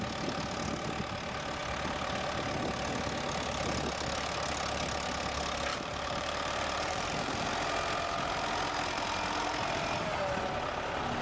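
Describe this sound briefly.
A 1998 John Deere 6410L tractor's four-cylinder diesel engine runs steadily.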